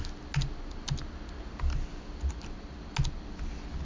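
Computer keyboard typing: scattered keystrokes, with two sharper ones about half a second in and about three seconds in.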